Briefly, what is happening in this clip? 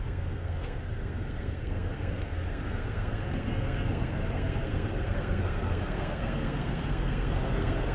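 Steady traffic noise on a busy city street.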